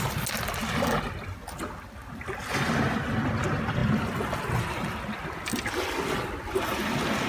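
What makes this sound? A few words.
wind and water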